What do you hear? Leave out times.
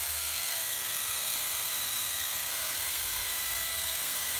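Makita UC4051A electric chainsaw, with a 14.5-amp motor and 16-inch bar, ripping lengthwise with the grain through a log, running steadily under load.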